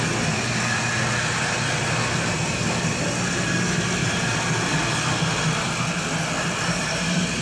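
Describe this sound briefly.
HO-scale brass model of an RS-1 diesel switcher running along the track, its electric motor and gear drive giving a faint, steady hum; a bit noisy for a model locomotive.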